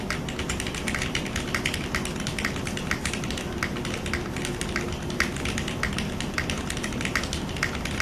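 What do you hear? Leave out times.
Fast, continuous typing on a Matrix Corsa mechanical keyboard with Cherry MX Black Hyperglide linear switches in an aluminum plate, GMK doubleshot keycaps and no foam.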